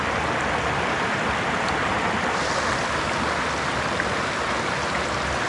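Steady rushing of stream water flowing over rocks, with a few faint ticks.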